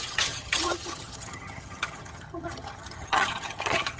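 Dry wooden sticks knocking and cracking in a few short, sharp hits, the loudest a little over three seconds in.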